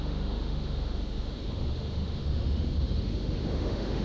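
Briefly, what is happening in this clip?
Kleindienst Euro Combi automatic car wash running over the car, heard from inside the cabin.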